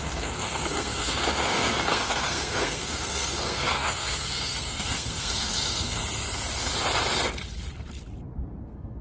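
High-pressure jet from a hand-held hose nozzle blasting soil out of an aluminum anthill casting: a loud, steady hiss that cuts off about seven seconds in.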